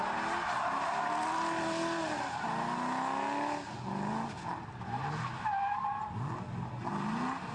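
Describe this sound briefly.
Car doing donuts with its tyres squealing and sliding, as the engine revs rise and fall over and over.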